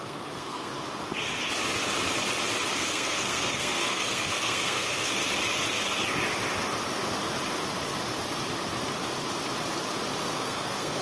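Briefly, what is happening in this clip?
Heavy rain pouring steadily, splashing on wet concrete.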